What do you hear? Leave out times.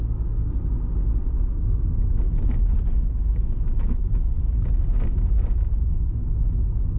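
Road noise of a car driving in city traffic: a steady low rumble.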